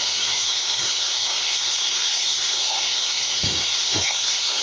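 Steady hiss of an airliner's cabin air, picked up by a phone's microphone, with two faint low bumps about three and a half and four seconds in.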